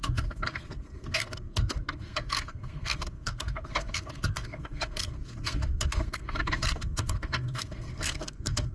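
Ratchet and click-type torque wrench with a 5/8 socket working bolts at the centre of a dually rear wheel hub: many short metallic clicks in irregular runs as the bolts are tightened in a crisscross pattern to 55 foot-pounds.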